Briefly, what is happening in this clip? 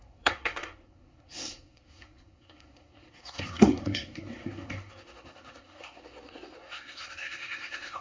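Manual toothbrush scrubbing teeth in stretches of quick strokes.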